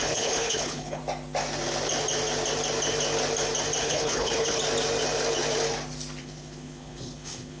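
Electric household sewing machine stitching a seam: it runs with a rapid, even rhythm, stops briefly about half a second in, starts again, and stops about five and a half seconds in.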